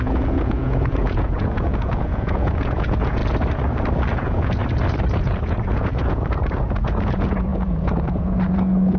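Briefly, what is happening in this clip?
Honda S2000 four-cylinder engine, fitted with an aftermarket header and single-exit exhaust, revving high around 7,000 rpm as the open roadster is driven flat out on track. Heavy wind buffets the microphone throughout.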